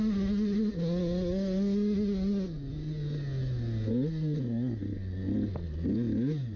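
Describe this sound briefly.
Husqvarna motocross bike engine revving up and down over and over, close-up from on the bike. Long pulls end in sudden drops as the rider rolls off the throttle and shifts.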